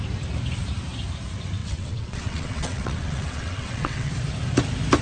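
Street ambience: a steady low rumble of road traffic, with a few sharp knocks near the end.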